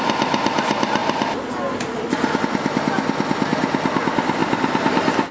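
A small engine running with a rapid, even chugging beat, with voices in the street; it cuts off suddenly near the end.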